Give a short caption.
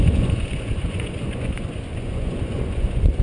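Wind buffeting the microphone of a camera on a mountain bike riding along dirt singletrack, with the bike's trail noise underneath.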